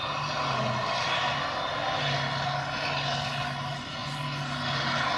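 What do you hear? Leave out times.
Claas Jaguar 950 self-propelled forage harvester running steadily under load, picking up and chopping a grass swath: engine hum over a continuous rush of machine noise.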